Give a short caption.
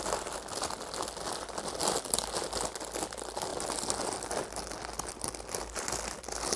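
Clear plastic packaging bag crinkling continuously as it is handled and a terry-cloth baby bathrobe is pulled out of it, with one brief pause late on.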